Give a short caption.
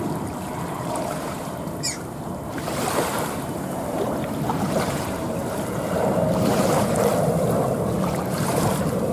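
Engine noise of an Airbus A320-216's CFM56 turbofans climbing out overhead after takeoff.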